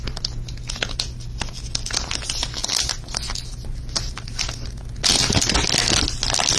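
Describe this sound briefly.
A trading card pack's foil wrapper being torn open and crinkled by hand, with cards in plastic sleeves rustling.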